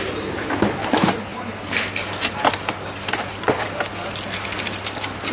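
Cardboard box being handled and opened by hand: an irregular run of sharp taps, knocks and scrapes as the flap and tape are pulled at, over a steady low hum.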